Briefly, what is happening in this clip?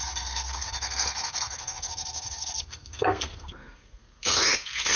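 A blade scrapes old paint off a plastic part.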